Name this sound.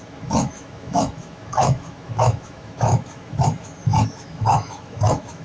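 scissors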